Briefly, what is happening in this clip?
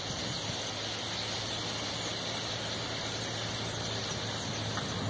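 A huge flock of small birds calling all at once from power lines, a dense, steady, high-pitched din of countless overlapping calls.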